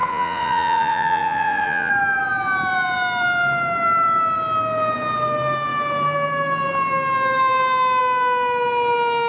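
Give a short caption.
Fire engine siren wailing as the engine approaches, growing louder. It gives two short rises that each sink slowly.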